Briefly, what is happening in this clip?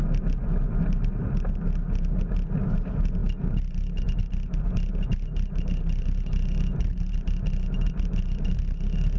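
Bicycle riding noise: steady wind rumble on the microphone with tyre and road noise and many small rattles and clicks.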